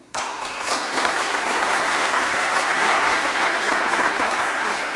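Audience applauding, starting suddenly about half a second in and holding steady.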